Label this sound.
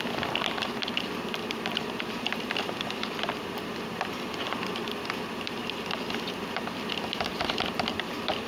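crayfish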